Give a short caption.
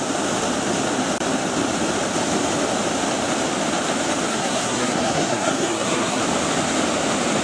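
Waterfall.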